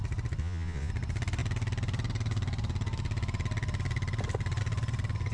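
Can-Am off-road vehicle's engine running steadily and loudly, with no change in pace.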